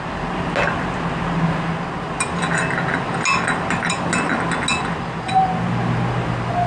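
A metal teaspoon stirring tea in a china teacup, clinking against the cup's sides in a quick run of bright ringing taps over a couple of seconds. A single sharp clink comes about half a second in.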